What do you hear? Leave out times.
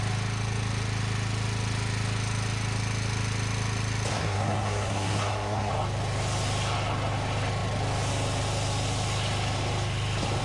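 Engine of a drain jetting machine running steadily.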